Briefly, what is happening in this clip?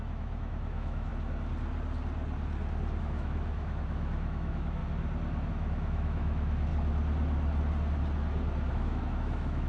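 Narrowboat's 1.5 BMC diesel engine running steadily under way, getting gradually louder.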